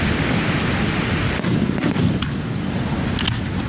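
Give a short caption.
Aerial fireworks shells bursting overhead: about a dozen sharp bangs at uneven intervals, some in quick pairs, over a steady low rushing background.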